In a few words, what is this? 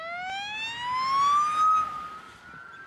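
siren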